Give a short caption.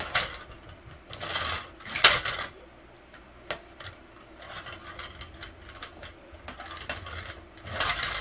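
Metal 1:24-scale diecast model cars handled and set down on a wooden floor: scattered light clacks and knocks, irregularly spaced.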